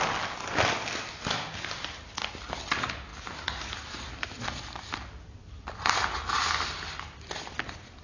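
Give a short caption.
A white mailing envelope being opened by hand, crinkling and rustling in irregular bursts.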